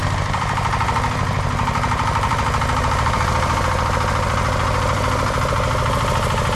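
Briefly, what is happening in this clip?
A walk-behind power tiller's diesel engine running steadily.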